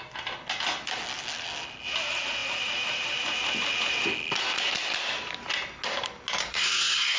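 Cordless power ratchet running down the main bearing girdle bolts on a Honda D16Z6 block, snugging them for a Plastigage check of main bearing clearance. A steady motor whine lasts several seconds, then come sharp clicks and a short whine that rises and falls near the end.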